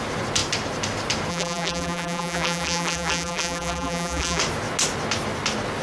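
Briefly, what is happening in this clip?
Chalk clicking and tapping against a blackboard as words are written, in short clusters of quick clicks with brief pauses between them, over a faint steady hum.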